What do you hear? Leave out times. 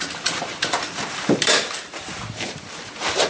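Breathable roofing membrane rustling as it is handled and folded in against timber and board, with a few sharp knocks.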